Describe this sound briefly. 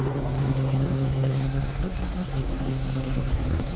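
Multirotor drone's motors and propellers whining steadily.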